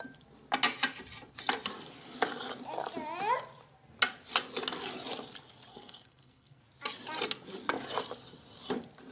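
A metal spoon stirring trotters, tomatoes and spices in a metal pressure-cooker pot, scraping and clattering against the pot in bouts. The stirring starts about half a second in and pauses briefly in the middle.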